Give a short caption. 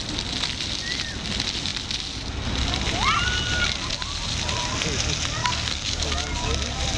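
Ground-level fountain jets spraying water up and splashing back onto wet pavement: a steady hiss with many small splatters. Children's voices call out over it now and then.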